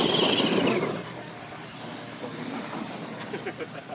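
R/C monster truck running across dirt, its motor whine falling in pitch as it slows, with the sound dropping away suddenly about a second in to a much quieter background.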